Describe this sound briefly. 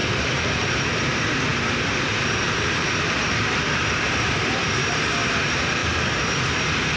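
Boeing 737-300's CFM56-3 turbofan engines running at low taxi power: a steady jet rumble and hiss with a faint high whine.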